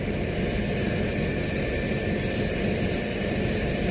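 Tractor engine idling, a steady low rumble.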